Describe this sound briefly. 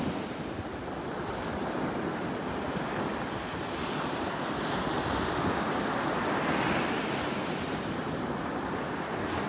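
Ocean surf: small waves breaking and washing in, rising and falling in slow swells.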